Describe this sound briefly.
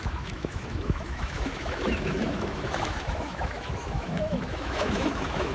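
Open-water ambience: water lapping and a steady wash of wind.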